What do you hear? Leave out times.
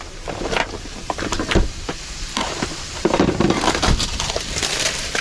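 Chopped peppers and red onion frying in oil in a non-stick frying pan on a gas hob, sizzling, with a spatula stirring and clattering against the pan.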